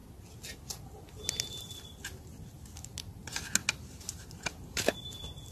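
Wood campfire crackling with irregular sharp snaps, mixed with clicks and rustles of dry leaves and gear being handled beside it. A bird's thin high whistle comes three times, a couple of seconds apart.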